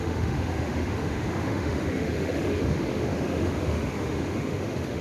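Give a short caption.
Small surf breaking and washing up a sandy beach, a steady rush that slowly swells and eases, with wind buffeting the microphone and a few brief low thumps.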